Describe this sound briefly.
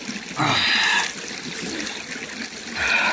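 Small mountain creek trickling steadily, with light splashing as a hand dips into the water.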